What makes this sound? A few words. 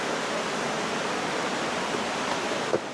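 waterfall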